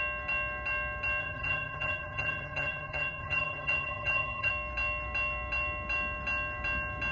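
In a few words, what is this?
crossing bell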